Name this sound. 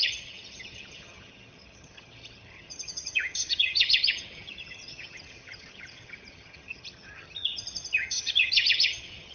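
bird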